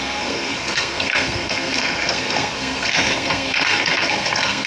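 Large plastic interlocking toy blocks clicking and clattering as a child's hand presses them onto a build and handles loose pieces on a wooden tabletop. Scattered clicks, coming thicker from about three seconds in.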